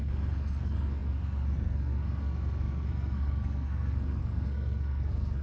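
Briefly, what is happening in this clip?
Heavy work truck's diesel engine running steadily at a constant speed, a deep, even drone with no change in pitch.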